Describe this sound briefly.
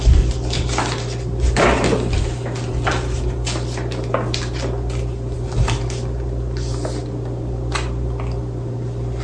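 A clear plastic icing bag crinkling and rustling as it is handled, among scattered light taps and clicks.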